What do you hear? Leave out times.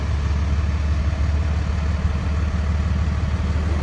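Bucket truck running and powering its aerial boom hydraulics.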